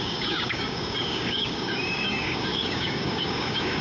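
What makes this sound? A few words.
bird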